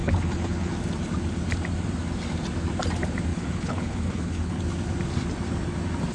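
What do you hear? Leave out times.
A boat's engine running steadily, a low even hum, with a few light knocks scattered through it.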